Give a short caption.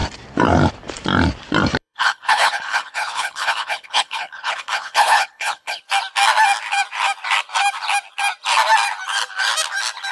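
Animals calling in quick, repeated cries.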